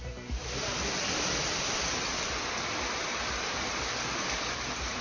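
Heavy rain pouring down, a steady dense hiss that sets in just under a second in and eases off near the end.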